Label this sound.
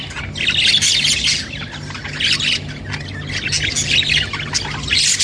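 budgerigar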